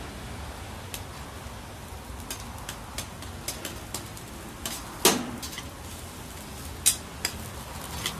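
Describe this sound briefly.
Steel spatula scraping and knocking against a steel karahi as chicken is stirred in its gravy.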